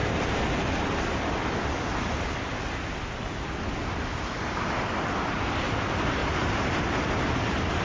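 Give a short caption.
Stormy sea waves breaking and washing ashore in repeated swells, with wind buffeting the microphone as a steady low rumble underneath.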